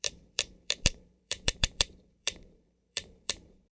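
Telegraph sounder clicking out Morse code: about a dozen sharp mechanical clicks in an uneven, paired rhythm that stops shortly before the end.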